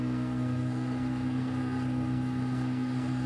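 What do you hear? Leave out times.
40-horsepower outboard motor running with the boat under way, a loud steady engine tone.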